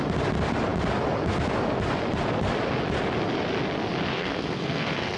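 Aerial fireworks finale: a rapid barrage of shell bursts, several bangs a second over a continuous rumble and crackle, thinning out near the end.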